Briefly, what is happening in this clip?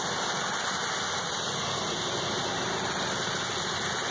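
Road traffic on a rain-wet street.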